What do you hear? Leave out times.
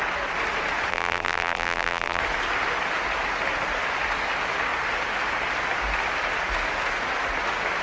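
Audience applauding, a steady, sustained clapping.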